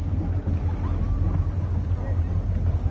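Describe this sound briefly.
A motorboat engine running steadily at low speed, a continuous low hum with a steady higher drone over it.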